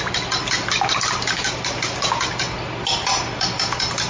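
A fork beating raw eggs in a ceramic bowl, the tines clicking quickly and unevenly against the sides, with a few louder taps.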